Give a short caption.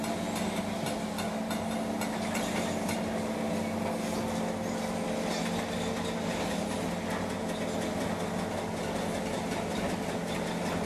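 Heavy construction machinery running at a demolition site: a steady diesel engine drone with frequent short metallic clanks and knocks over it.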